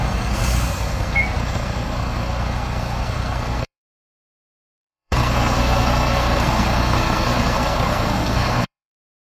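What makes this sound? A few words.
fire engine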